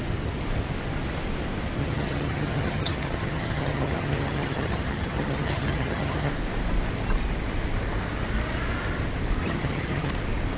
Marina Porto - Tricase (Lecce) - Italia - Banchina Porto di Sera
After the dusk...wind, the reverberating sound of the sea, and a fisherman come back...
Marina Porto LE, Italy, 2 October 2015, 19:00